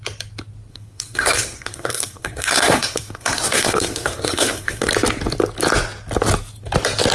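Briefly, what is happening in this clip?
Hands squeezing, pressing and stretching glossy glitter slime, with sticky squelches and rapid crackling pops as trapped air bubbles burst.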